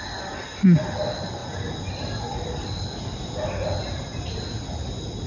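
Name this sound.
cricket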